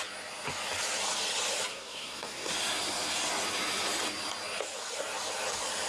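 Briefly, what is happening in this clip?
Vacuum cleaner running, its noise swelling and dropping, with a couple of sharp knocks.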